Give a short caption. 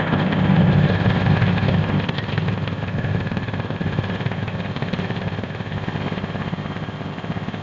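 Motorboat engine running loud and steady at an even speed.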